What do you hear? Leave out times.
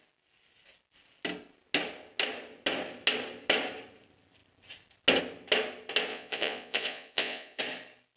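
Body hammer tapping a sheet-metal dashboard panel down over a bench edge to fold a lip.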